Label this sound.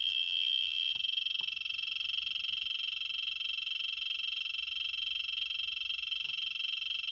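Geiger counter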